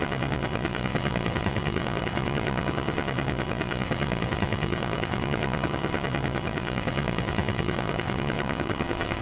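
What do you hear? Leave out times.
Tractor engine running steadily at close range, with a loud, rapid, even pulsing beat over a low hum.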